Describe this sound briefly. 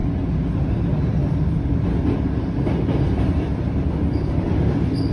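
Cairo Metro Line 1 Alstom-built (5700 series) train running, heard from inside the car: a loud, steady rumble of wheels and running gear with a constant low hum.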